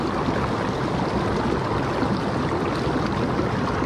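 Fast-flowing river water rushing and churning around boulders, a steady close rush with no let-up.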